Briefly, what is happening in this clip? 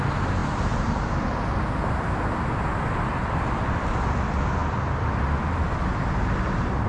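Steady road noise of a car being driven: an even rumble of tyres and engine.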